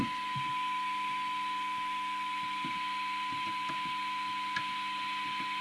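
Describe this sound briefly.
Realistic TRC1003 CB receiver's audio output: a steady 1 kHz test tone over hiss.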